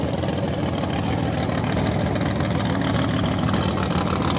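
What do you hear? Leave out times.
Nitrous drag-race car engines idle at the starting line.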